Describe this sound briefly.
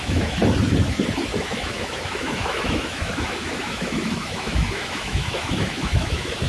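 Waterfall pouring down, heard from behind the falling water as a steady rushing noise.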